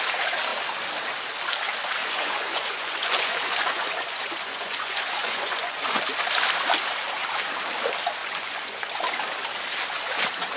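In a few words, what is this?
water lapping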